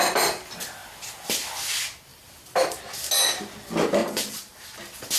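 Crockery clinking and knocking as cups are set down on a table: a handful of separate clinks and knocks, the brightest ringing clink about three seconds in.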